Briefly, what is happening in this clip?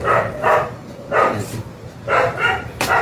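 A dog barking repeatedly, about ten short barks, some coming in quick pairs and threes.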